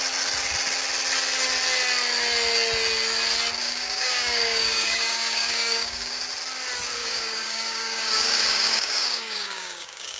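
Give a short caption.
Handheld power tool running steadily as it grinds down a transducer spacer, its motor pitch wavering a little under load.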